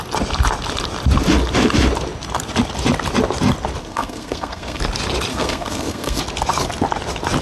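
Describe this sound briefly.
Two dogs eating chopped chicken breast, banana, bell pepper and sweet potato from wooden bowls, close to the microphone: steady wet chewing and licking full of small clicks.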